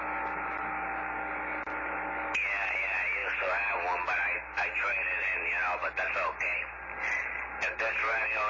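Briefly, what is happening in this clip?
A man's voice received over a CB radio on lower sideband, thin and cut off above and below like a radio speaker, over a background hiss; the S-meter shows a strong incoming signal.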